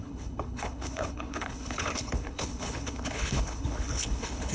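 Irregular small plastic clicks and taps from fingers handling a green SC fiber-optic connector at the port of a Bell Home Hub 4000 modem, with one sharper click about two and a half seconds in.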